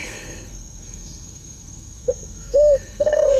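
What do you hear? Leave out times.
Spotted doves (tekukur) cooing.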